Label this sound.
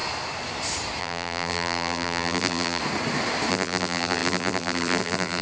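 freight train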